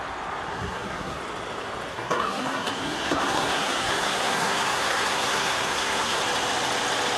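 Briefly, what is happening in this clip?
A few clicks at the ignition.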